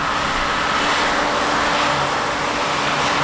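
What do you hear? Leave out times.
New Holland CR-series combine harvesters working through a rapeseed crop: engines and threshing machinery running steadily, a continuous mechanical drone with a constant hum.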